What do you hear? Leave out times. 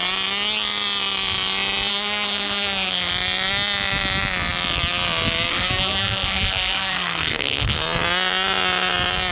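Tiny Cox Pee Wee .020 two-stroke glow engine of a nitro RC model car running at high revs, a loud, high-pitched buzz. Its pitch dips and rises again several times as the car drives.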